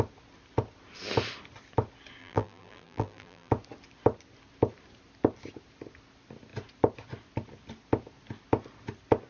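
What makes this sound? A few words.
glue applicator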